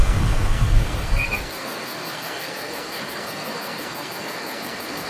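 Rushing water of a small woodland stream cascading over rocks, with insects trilling in a steady high whine and rapid high pulsing. A single short bird chirp comes about a second in, and the low part of the rush drops away about one and a half seconds in.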